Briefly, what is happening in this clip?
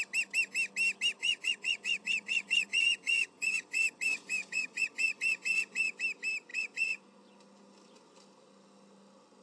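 Osprey alarm calling.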